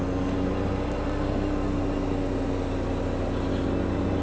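Motorcycle engine running steadily at an even speed, one held note with a low hum beneath it.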